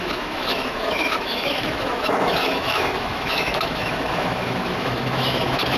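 Felt-tip marker scratching and squeaking on paper in short strokes as letters are written, over a steady hiss; the loudest stroke comes a little past two seconds in.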